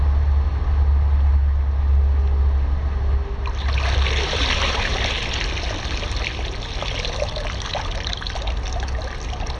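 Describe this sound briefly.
Pool water splashing, sloshing and trickling as a person wades and stands up in a shallow inflatable pool, with water running off a soaked nylon tracksuit.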